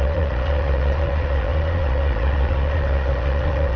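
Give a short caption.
Caterpillar C15 diesel of a Peterbilt 379 semi running steadily at low speed.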